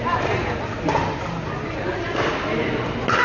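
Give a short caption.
Pickleball rallies: repeated sharp pops of paddles striking a plastic ball, with the ball bouncing on the hard court, inside a large indoor court hall. Players' voices and chatter run underneath.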